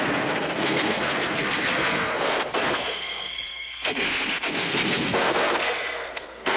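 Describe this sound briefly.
Heavy, near-continuous gunfire from a war-drama soundtrack, many shots overlapping, broken by a few brief lulls.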